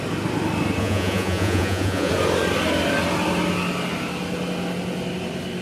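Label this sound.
vehicle engine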